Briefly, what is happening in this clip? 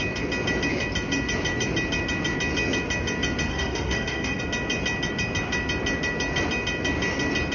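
Freight train of autorack cars rolling through a grade crossing with a steady rumble. Over it, the crossing's old mechanical bell rings fast and without pause.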